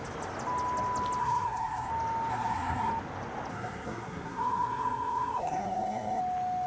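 Fire-department two-tone sequential pager alert: a steady tone of about a second steps down to a slightly lower tone held about a second and a half. After a short gap a second pair follows, its second tone stepping down further.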